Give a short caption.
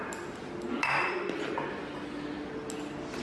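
Metal spoon and steel cookware clinking while hot syrup is poured and spooned over a cake in a steel tin.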